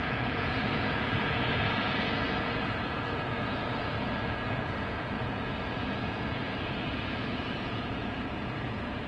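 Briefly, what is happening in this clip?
Mitsubishi F-2 fighter's single jet engine running at low power as the jet taxis along the runway, heard from a distance.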